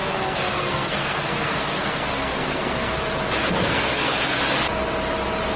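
Truck engine running steadily at a concrete mixer truck and pump, its note easing down slightly at the start. About halfway through, a loud hissing rush lasts for about a second and a half, then stops suddenly.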